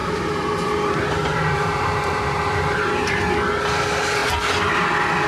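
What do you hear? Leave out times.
A few sharp clicks.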